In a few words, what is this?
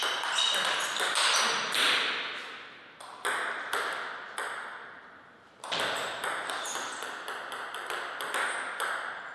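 table tennis ball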